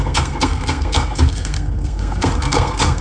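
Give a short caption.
Chef's knife chopping spring onion on a wooden cutting board.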